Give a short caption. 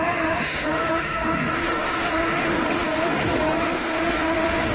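Landxcape 790 robotic lawn mower's brushless motor running while it cuts through weeds: a faint, steady buzzing whine that wavers slightly in pitch.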